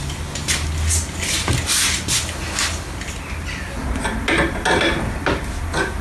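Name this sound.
hand tools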